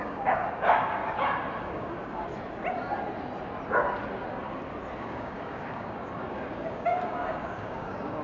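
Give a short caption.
Dogs barking and yipping in short, sharp calls at irregular intervals, over a steady background of crowd chatter.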